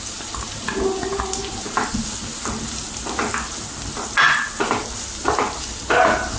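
Chopped onions sizzling in hot oil in a nonstick kadai as a wooden spatula stirs them: a steady sizzle with scattered scrapes and knocks of the spatula against the pan, the loudest about four and a half seconds in.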